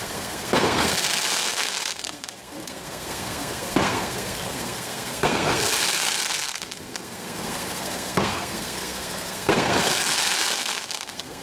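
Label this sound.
fireworks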